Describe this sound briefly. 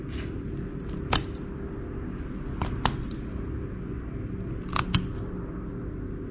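A blade cutting through a jack mackerel's rib bones around the belly: about seven sharp cracks at irregular intervals.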